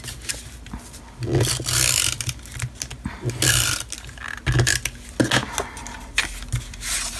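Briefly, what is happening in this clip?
Paper and cardstock being handled on a craft mat.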